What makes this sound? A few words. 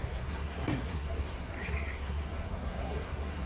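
steel plate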